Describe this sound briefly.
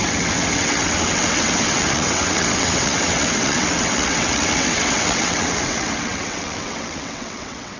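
E2 series Shinkansen set passing through a station at speed without stopping.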